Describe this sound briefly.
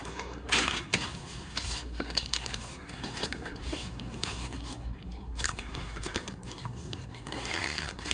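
Crunching and chewing of dry cornstarch (Chestnut Hill brand) close to the microphone.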